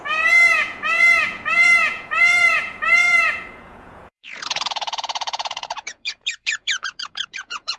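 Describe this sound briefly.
A run of different animal calls, one after another: about five short rising-and-falling calls, a buzzing call that breaks into rapid chattering, a short rising call and a long drawn-out call.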